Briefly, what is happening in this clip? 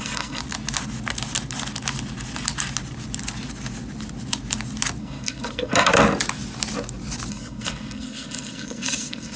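Scissors snipping through a black plastic mystery bag, with the plastic crinkling and rustling as it is handled in a string of small irregular crackles. One much louder crackle comes late on.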